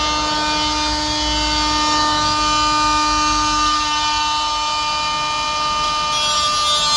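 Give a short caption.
Small cordless handheld rotary tool running steadily with a high electric whine.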